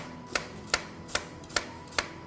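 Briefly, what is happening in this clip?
Chef's knife slicing down through an onion half, its edge tapping the cutting board with each cut.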